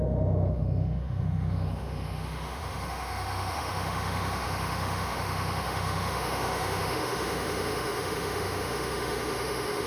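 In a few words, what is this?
marine diesel engine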